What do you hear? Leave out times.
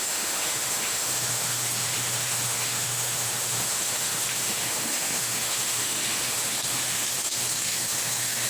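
Steady rain falling, a dense hiss with fine pattering of drops.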